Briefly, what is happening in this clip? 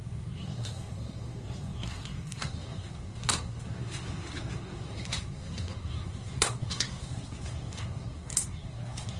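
Small crinkles and clicks of plastic film being handled around a mobile phone, over a faint low hum.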